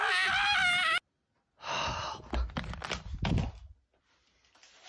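A man screaming loudly, his pitch wavering up and down, cut off abruptly about a second in. After that come a few soft knocks and rustles, then near quiet.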